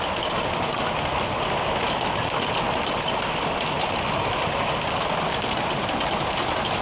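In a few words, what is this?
hail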